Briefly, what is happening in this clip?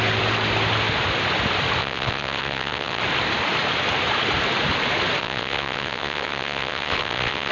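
Water running steadily in a small irrigation ditch, an even rushing with no breaks.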